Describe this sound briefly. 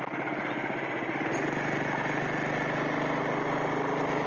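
Small engine of a motorized bicycle running steadily under way. Its note shifts in pitch a few times.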